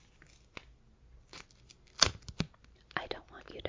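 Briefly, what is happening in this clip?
Adhesive tape being pulled off the roll and torn, in a string of short sharp rips and clicks.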